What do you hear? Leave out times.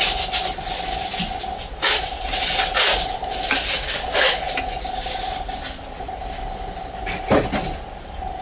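Small clicks, taps and scrapes of a precision screwdriver and metal and plastic parts being handled on a partly taken-apart Canon EOS 60D camera body.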